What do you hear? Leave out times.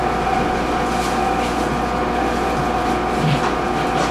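Kitchen knife cutting through a lemon onto a plastic cutting board.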